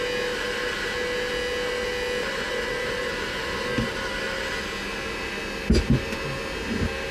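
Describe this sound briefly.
A steady electric hum with a faint whine, and a few knocks of metal parts being handled on the workbench.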